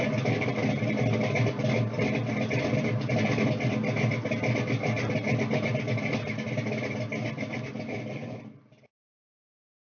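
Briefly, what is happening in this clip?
A car engine running loud and steady, rough with fast pulsing.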